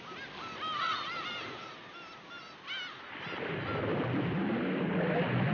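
Birds calling in a flurry of short, honking cries that rise and fall. About three and a half seconds in they stop, giving way to a louder, steady low underwater rumble with wavering low tones.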